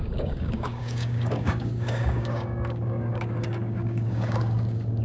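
Bow-mounted electric trolling motor humming steadily, starting about a second in, with scattered light clicks and knocks of tackle on the aluminium boat.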